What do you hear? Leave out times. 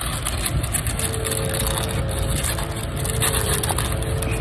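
Tissue paper and a cloth dust bag rustling and scraping as they are handled, over a steady low rumble.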